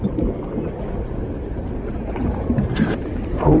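Steady wind rumbling on the microphone over lake water lapping against a pier.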